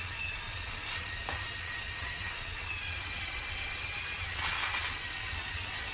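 Electric motors of a LEGO Technic Liebherr R 9800 excavator model running, a steady whir with a faint high whine that shifts slightly in pitch.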